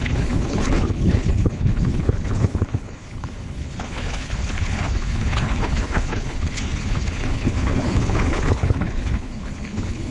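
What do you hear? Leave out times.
Wind rumbling on the camera microphone and knobby tyres rolling over dirt and loose rock as a Santa Cruz Blur cross-country mountain bike descends singletrack fast, with frequent small knocks and rattles from the bike over the bumps.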